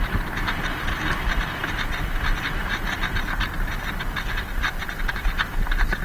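Mountain bike rolling fast along an asphalt path: tyre rumble and wind on the microphone, with frequent irregular rattling clicks from the bike and camera mount.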